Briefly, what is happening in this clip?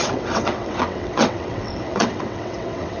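Steady rumble and hum of a passenger train car riding along the rails, with scattered sharp clicks and knocks.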